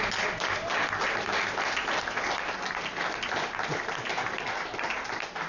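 A roomful of seated guests applauding, dense clapping that gradually thins and softens toward the end.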